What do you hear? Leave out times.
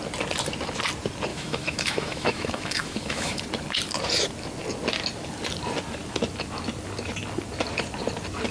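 Close-miked mouth sounds of a person chewing and biting grilled street-food skewers, with wet chewing throughout and frequent sharp crunches and clicks.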